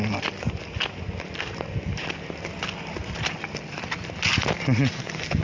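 Footsteps on a dry dirt path, irregular and fairly quiet, with a brief voice sound about four and a half seconds in.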